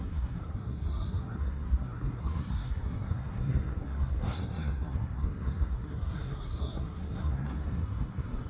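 Background ambience: a steady low rumble with birds calling faintly, a few drawn-out whistled notes near the start and again later, and a short rising call about halfway through.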